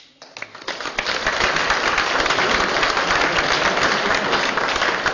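An audience applauding, building up about half a second in and dying away near the end.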